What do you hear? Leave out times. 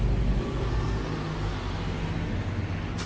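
Diesel engine of a small wheeled street-cleaning loader running steadily, its spinning front brush sweeping snow with a rushing noise.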